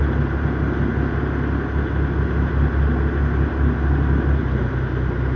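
Steady low rumble and hiss of wind and water on the microphone, recorded from a boat on choppy water; the rumble shifts slightly near the end.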